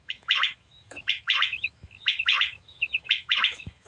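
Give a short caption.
Male common quail calling: short, sharp notes repeated over and over in quick runs.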